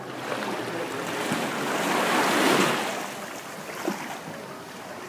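Sea water washing in the rocky cove: a hiss that swells to a peak about two and a half seconds in and fades again.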